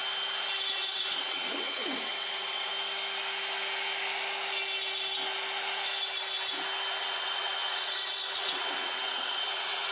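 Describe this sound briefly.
Bosch Colt trim router on a CNC machine, its motor whining at a steady high pitch while the bit cuts through bamboo board.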